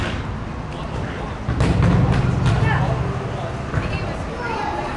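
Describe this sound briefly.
Young people's voices shouting and calling, with scattered sharp thuds and knocks.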